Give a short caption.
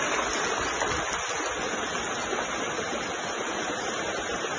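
Steady rushing of a shallow, rocky stream.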